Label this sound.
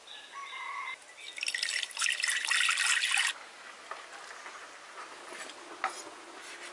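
pouring water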